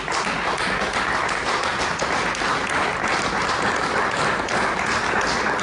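Audience applauding: a dense, steady patter of many hands clapping that dies away near the end.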